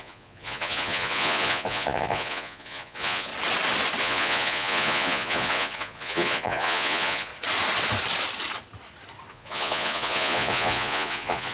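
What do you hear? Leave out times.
Clear plastic packaging crinkling and rustling in repeated bursts with short pauses, as the wrapping is handled and pulled off a replica championship belt.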